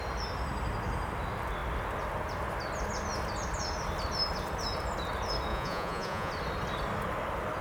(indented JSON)
{
  "title": "Braník woodland above the station, Nad Údolím, Praha, Czechia - Braník woodland above the station",
  "date": "2022-04-06 11:33:00",
  "description": "This track sound very noisy, but it is quite representative of what is heard here. All the roads, railways and tram lines running along the valley beside the river Vltava create the constant rushing aural background to the whole area where ever you are. This spot is in woodland, but just above the multiple transport systems. On this recording a nuthatch calls, trams squeal and the almost lost loudspeakers announce an incoming train to Braník station. It is windy. At the end a single train engine passes very close on the upper railtrack.",
  "latitude": "50.03",
  "longitude": "14.41",
  "altitude": "227",
  "timezone": "Europe/Prague"
}